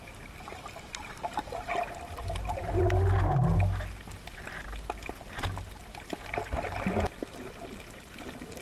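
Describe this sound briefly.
Underwater ambience picked up by a submerged camera: scattered sharp clicks and crackles over a low hiss.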